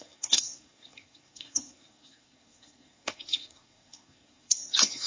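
Marinated quail being tossed with a spatula in a metal mixing bowl: scattered wet squelches and clicks, with a louder cluster near the end.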